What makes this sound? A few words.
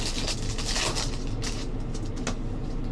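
card pack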